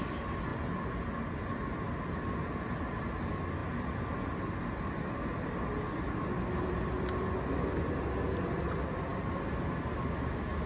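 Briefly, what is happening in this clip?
Steady low rumble of a Metro subway station, from trains and station machinery.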